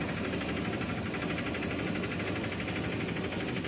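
Steady, loud rushing roar of wind on the microphone and water pouring through the open gates of the dam below.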